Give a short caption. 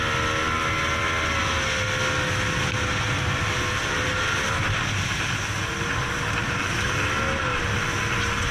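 Aluminium racing tinny's outboard motor running hard at speed over a rush of wind and water, its pitch rising and falling with the throttle.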